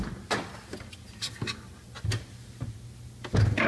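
Light clicks and knocks from an open refrigerator freezer being handled, with a louder clatter near the end.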